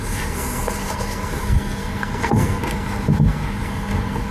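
A few knocks and clunks as a replacement wing mirror is positioned and seated against the car door, the loudest about two and a half seconds in, over a faint steady hum.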